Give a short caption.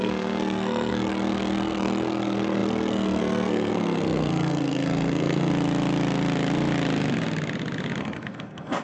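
Loud garden-tractor pulling engine running hard.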